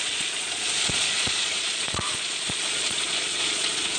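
Whole shallots and green chillies sizzling steadily as they fry in hot oil in a kadai, with a few sharp knocks about one, one and a half and two seconds in.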